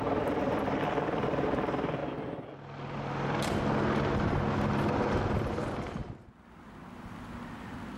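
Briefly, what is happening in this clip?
Street sound with motor vehicle engines running, split into several short segments that cut abruptly from one to the next.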